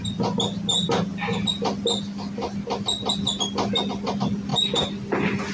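A marker writing on a whiteboard: a faint, quick string of short high squeaks and taps as the letters are written, over a low steady hum.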